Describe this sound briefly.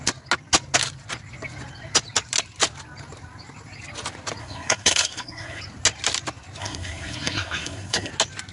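Hatchet chopping and splitting bamboo poles.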